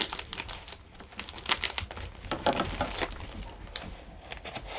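Plastic mailing envelope crinkling and rustling as it is handled and opened, in a quick, irregular run of small crackles.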